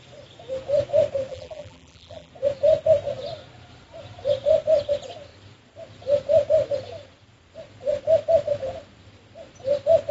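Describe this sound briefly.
A dove cooing over and over.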